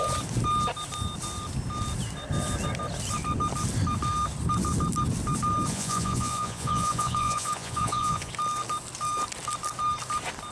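Hidden fox transmitter's signal heard from a handheld receiver: a single steady beep tone switched on and off in an uneven run of short and long beeps. A louder low rumble runs underneath.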